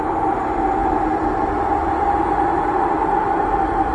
Sound effects > Other
Wind effect
Created in Audacity by blowing very gently into mic with a little distortion and sliding stretch.